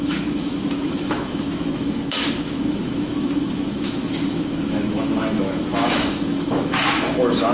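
A plastic drafting triangle and pencil handled on paper, with one sharp click about two seconds in as the triangle is set down, over a steady low room hum. Faint speech comes in near the end.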